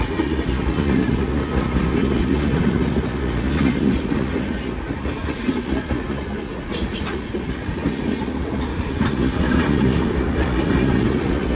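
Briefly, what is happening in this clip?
Bangladesh Railway intercity passenger coaches rolling past close by: a steady rumble of the wheels on the rails.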